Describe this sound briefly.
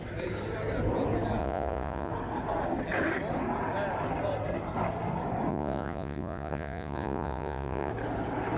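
Skateboard wheels rolling and carving across a concrete bowl as a continuous rolling rumble, with a couple of sharp knocks from the board, over voices of onlookers in the background.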